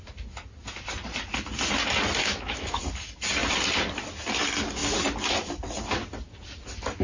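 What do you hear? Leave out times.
Irregular rustling, scraping and small taps of a vinyl record's paper inner sleeve and cardboard jacket being handled, as the record is worked back into its sleeve.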